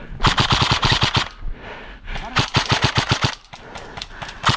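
Airsoft electric rifle (a Novritsch SSR4 AEG) firing on full auto: three bursts of about a second each, at roughly a dozen shots a second.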